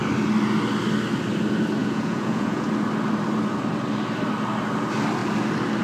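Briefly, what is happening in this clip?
Fire engine's engine and pump running steadily, a constant low hum under an even hiss.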